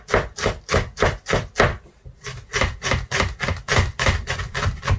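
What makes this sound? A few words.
knife chopping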